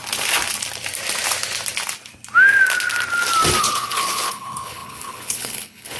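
Crinkling of a plastic-covered diamond painting canvas being unrolled and pressed flat, with a sharp tap about halfway through. From about two seconds in, a long, high, whistle-like tone slides slowly downward for about three seconds.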